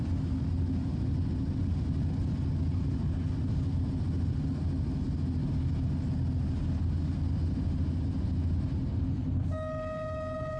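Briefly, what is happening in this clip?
LEW EL2 industrial electric locomotive running, heard from the cab as a steady low hum.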